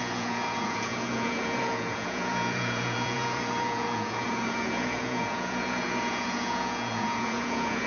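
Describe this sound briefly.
Sanitaire commercial upright vacuum cleaner running on carpet, a steady motor hum that holds its pitch while the low rumble swells and eases as it is pushed back and forth.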